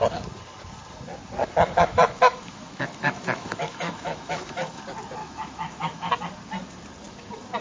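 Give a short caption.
Flock of white domestic geese honking.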